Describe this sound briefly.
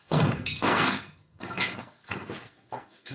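A man's voice in short, loud, rough bursts and exclamations separated by brief pauses.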